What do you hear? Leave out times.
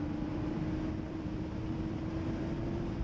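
Suzuki GSX-R1000 K4 inline-four engine pulling hard on track, its pitch falling and rising with throttle through the corners, with a few sudden drops at gear changes. Heavy wind noise runs under it.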